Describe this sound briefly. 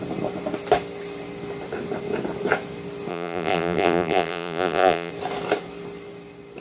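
A pen tracing a line on paper laid inside a cardboard box: faint scratching with scattered light taps and clicks.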